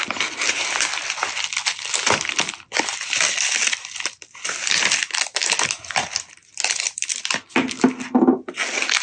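A yellow padded mailer torn open and crinkled by hand in irregular crackling rips, with the clear plastic pen sleeves rustling as the pens are pulled out near the end.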